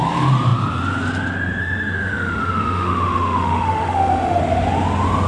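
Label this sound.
fire truck siren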